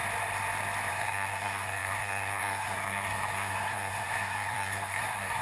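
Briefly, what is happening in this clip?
Supercharged racing hydroplane engine running flat out at a steady high pitch, heard from the boat's deck over wind and water noise.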